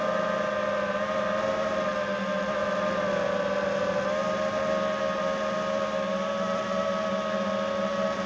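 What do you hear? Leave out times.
The brushless motors and propellers of a 5-inch GepRC Mark4 FPV quadcopter whine at a fairly steady throttle.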